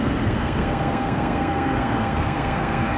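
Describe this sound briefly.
CAF Urbos 3 low-floor electric tram running along its rails, passing close by.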